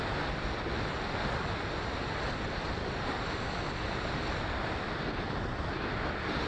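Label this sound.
wind noise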